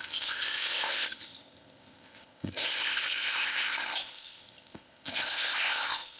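Water poured from a glass measuring cup into a clear plastic bucket, splashing and filling it. It comes in three pours with short pauses between them.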